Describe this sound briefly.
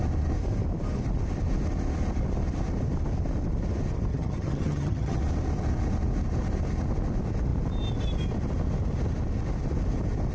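Yamaha R15 V3's 155 cc single-cylinder engine running steadily in sixth gear at cruising speed, under a constant rush of wind and road noise.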